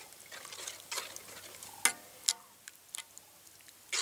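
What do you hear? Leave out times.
A spoon stirring and scraping gravy in a skillet.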